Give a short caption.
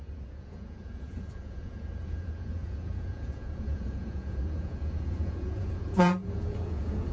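Short toots of a vehicle horn, three in all.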